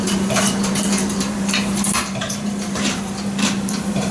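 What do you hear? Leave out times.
Light scattered clinks and taps on a ceramic plate as a muffin is broken apart by hand.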